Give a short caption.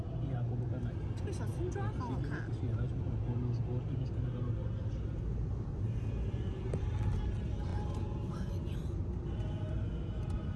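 Steady low road and engine rumble heard inside a car cabin at highway speed, with faint talk in the background.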